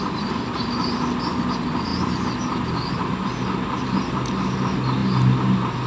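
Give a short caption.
Domestic cat meowing now and then, over a steady outdoor chirring background.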